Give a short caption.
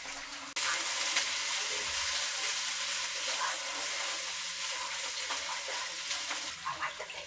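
Water running and splashing through a wire-mesh colander of boiled elbow macaroni into a sink.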